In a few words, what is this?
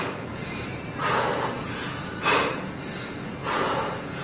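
breathing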